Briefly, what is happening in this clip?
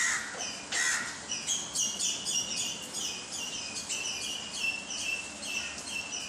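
Birds calling.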